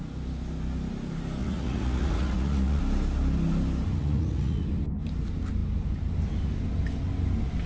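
A motor vehicle's engine running steadily, growing louder about one and a half seconds in.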